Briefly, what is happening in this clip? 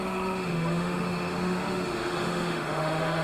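Suzuki Vitara SUV's engine pulling in a low gear as it drives through a muddy, water-filled track, getting louder as it approaches, with water splashing from its wheels.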